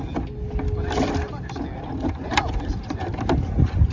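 Metal crab tongs clacking and scraping inside a plastic bucket as they grab a Dungeness crab: a handful of sharp knocks over a steady low rumble.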